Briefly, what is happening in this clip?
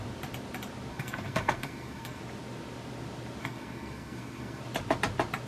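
Computer keyboard being typed on.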